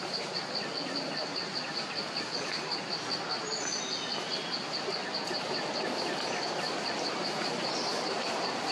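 An insect calling without a break: a high-pitched trill of rapid, even pulses over a steady haze of forest ambience. A few brief high chirps come about three and a half seconds in.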